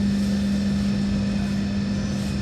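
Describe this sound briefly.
BN coast tram humming steadily at one low pitch.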